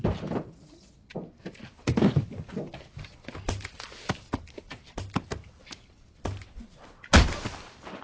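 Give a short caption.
Punches and body blows landing in a fist fight: a rapid, irregular string of thuds.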